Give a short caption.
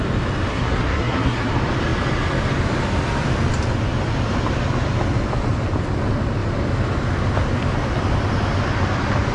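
Car driving, with a steady low rumble of road and wind noise.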